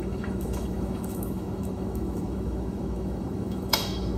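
Steady low hum of kitchen room noise, with a spoon clicking once about four seconds in as stuffing mixture is spooned into a waffle iron.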